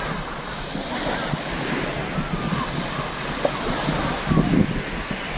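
Small waves washing onto a sandy Baltic Sea beach, a steady hiss of surf, with wind buffeting the microphone.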